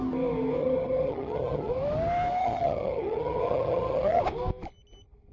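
Brushless motors of a BFight210 racing quadcopter whining, the pitch rising and falling with the throttle. The whine cuts off abruptly with a click about four and a half seconds in, leaving only faint outdoor noise.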